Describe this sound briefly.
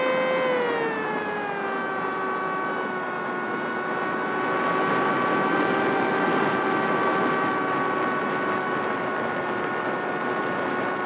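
Esky Eagles RC plane's electric motor and propeller whining steadily as heard from its onboard camera.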